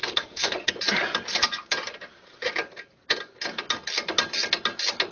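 Ratcheting wrench clicking rapidly as it turns the nut on a stabilizer end link, with a short pause a little over two seconds in before the clicking resumes.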